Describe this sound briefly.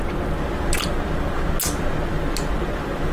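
Close-miked eating of king crab legs.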